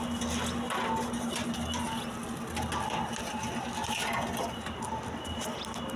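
Rabbits chewing chopped cabbage leaves: scattered sharp crunches and rustles, over a steady low hum.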